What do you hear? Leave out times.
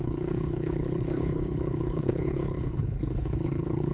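Youth off-road motorbike riding across rough grass, its motor running continuously under load. The note sags and climbs back several times as the throttle is eased off and opened again.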